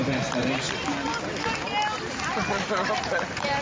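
Voices outdoors: a male announcer's voice trailing off near the start, with chatter of people nearby, and scattered footfalls of runners passing on grass.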